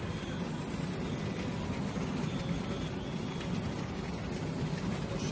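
Car travelling at highway speed, heard from inside: a steady, even road and wind noise with a low rumble.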